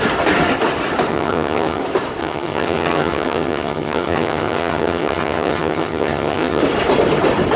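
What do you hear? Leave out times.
Awami Express passenger train running along the line, its wheels clicking over the rail joints over a steady rumble from the moving coaches.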